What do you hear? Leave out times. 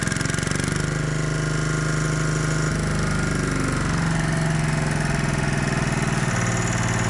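Lister Petter LT1 single-cylinder air-cooled diesel engine running steadily.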